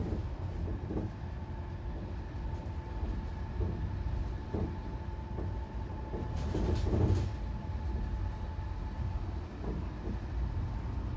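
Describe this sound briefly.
Cabin noise of a Scania K230UB single-deck bus under way: its five-cylinder diesel and the road make a steady low rumble, with a faint high whine and frequent rattles and knocks from the body and fittings.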